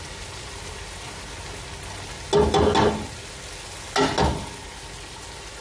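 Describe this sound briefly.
Tomato-paste sauce sizzling steadily in a pot as canned sweet corn is emptied into it.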